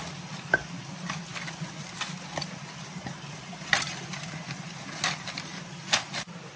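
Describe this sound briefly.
Hands working in dry forest litter: scattered cracks, snaps and rustles of dry leaves and sticks.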